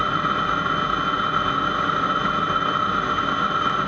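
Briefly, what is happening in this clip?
L-29 Delfin jet trainer's Motorlet M-701 turbojet running at a steady setting with a high whine while the aircraft stands on the runway.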